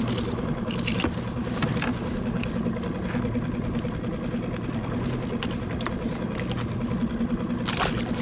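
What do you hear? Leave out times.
Small boat's outboard motor running steadily at trolling speed.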